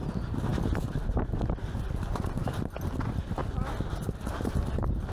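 Racehorse galloping on turf, heard from the saddle: a steady rhythm of heavy hoofbeats thudding into the grass.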